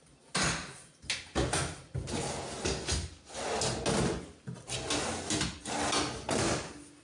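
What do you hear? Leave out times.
Aluminium kitchen-cabinet drawers and a cabinet door being opened and shut: a pull-out dish-rack drawer slides on its runners, with several sharp knocks as the drawers and door close.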